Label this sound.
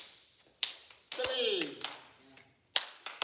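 voice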